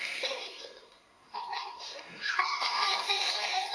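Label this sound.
laughter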